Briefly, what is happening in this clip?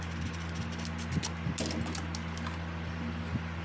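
Scattered light clicks and taps of small parts being handled, over a steady low hum.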